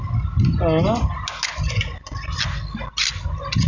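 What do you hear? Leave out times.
Metal tools and parts clinking together in a string of sharp, irregular clicks, as when working on heavy machinery with hand tools.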